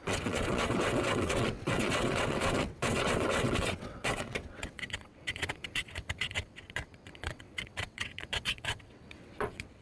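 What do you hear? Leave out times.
Hand wire brush scrubbing green corrosion off a copper battery cable end, in bursts of rapid back-and-forth strokes, with sharp clicks and short scrapes of the metal cable end between the bursts.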